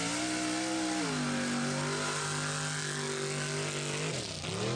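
Modified mud-racing buggy's engine at full throttle, running high; its pitch steps down about a second in, holds steady, then dips and climbs again near the end.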